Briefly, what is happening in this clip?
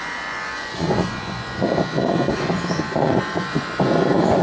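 Electric hair clippers running with a steady buzz as they shave the back and sides of a head down to zero.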